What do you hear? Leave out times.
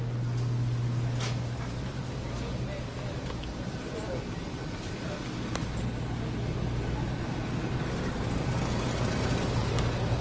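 Supermarket interior ambience: a steady low hum runs throughout, with indistinct shoppers' voices and a few faint clicks.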